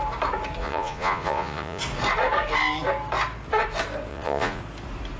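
Clinks, knocks and scraping of a metal aftermarket exhaust pipe being handled and worked into its mid-pipe joint, with many short sharp taps throughout.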